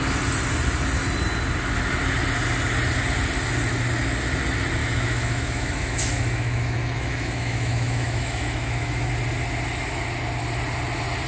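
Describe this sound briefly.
Caltrain F40PH diesel-electric locomotive running with a steady low drone as it moves along the station platform.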